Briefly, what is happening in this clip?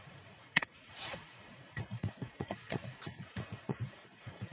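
Computer keyboard typing: a quick run of short key clicks.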